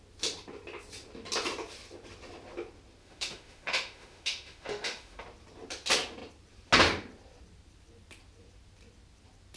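Irregular clicks, taps and rustles of boxboard card and sticky tape being handled on a tabletop, with a dull knock about two-thirds of the way through.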